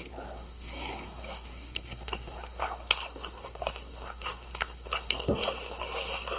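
Close-up chewing of a mouthful of Buldak spicy stir-fried ramen noodles coated in melted cheddar cheese, with many short, irregular wet clicks from the mouth.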